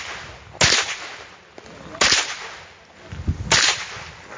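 Four rifle shots, each a sharp crack with a short ringing tail, spaced unevenly about one to one and a half seconds apart.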